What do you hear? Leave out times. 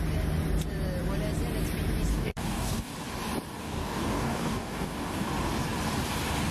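Road noise inside a moving car on a rain-wet road: a steady low rumble of engine and tyres.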